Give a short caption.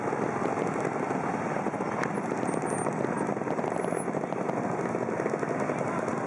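Trials motorcycle engines running steadily.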